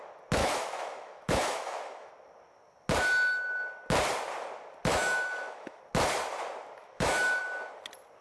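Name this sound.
pistol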